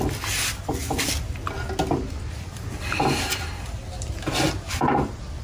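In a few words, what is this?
fruit bowl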